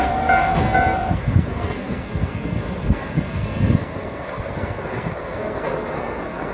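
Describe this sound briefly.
Container flatcars of a JR Freight train rolling past close by, with loud rumble and clickety-clack of wheels over rail joints.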